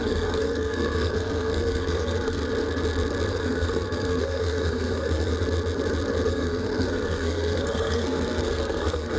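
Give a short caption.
Steady wind and road noise from riding a racing bicycle at speed, heavy rumble of wind buffeting the camera's microphone, unbroken throughout.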